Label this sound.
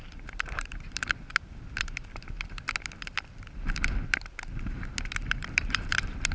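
rain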